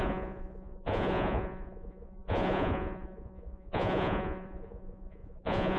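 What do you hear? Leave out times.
Great Lakes Firearms GL-15 AR pistol in .223 Wylde (7.5-inch barrel, muzzle brake) fired semi-automatically in an indoor range.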